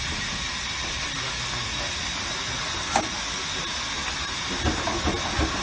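Steady hiss of steam escaping from standing steam rollers, with one sharp click about two and a half seconds in.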